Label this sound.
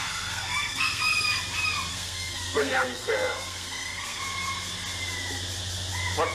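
rooster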